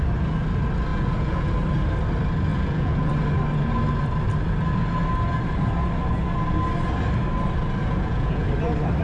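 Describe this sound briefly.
Busy city street at night: a steady low rumble of road traffic with passers-by talking, and a faint steady high tone over it.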